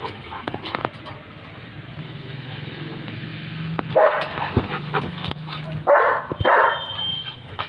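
German Shepherd barking three times, about three and a half, five and a half and six and a half seconds in.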